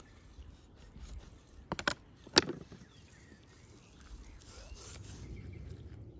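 Kitchen knife working a whole trout on a wooden board: light scrapes and small clicks, then sharp knocks of the knife on the wood about one and a half and two seconds in, the second the loudest.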